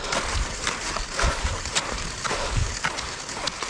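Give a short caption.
Skis sliding and scraping over snow.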